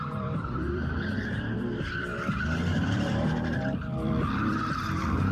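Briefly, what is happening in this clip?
Drift car's engine revving up and down repeatedly while its rear tyres screech continuously as it slides sideways around the cones.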